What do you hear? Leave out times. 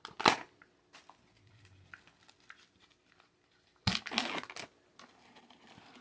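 Pringles can being opened, its plastic lid and peel-off foil seal handled: sharp clicks.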